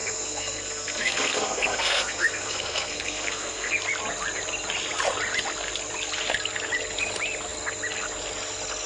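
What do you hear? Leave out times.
Small birds chirping, with water splashing and trickling as elephants draw water up with their trunks and drink, over a steady hum.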